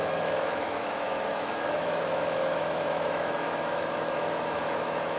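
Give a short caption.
Tractor engine running under tilling load with a rotary tiller, heard from inside the cab as a steady drone with a whine.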